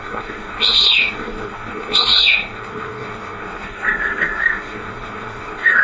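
Rainbow lorikeet giving two short, sharp screeches about a second and two seconds in, then a few softer chirps, over the steady hiss of shower water spraying.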